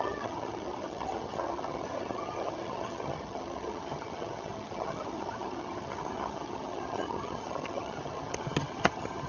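Theme-park ride train running along its track, heard through a phone's speaker, with faint crowd voices underneath. Two or three sharp clicks come near the end.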